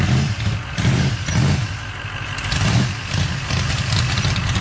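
Carbureted 383 stroker small-block Chevy V8 in a mud truck running, its revs swelling and dropping in several uneven blips.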